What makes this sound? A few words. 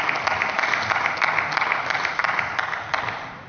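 applause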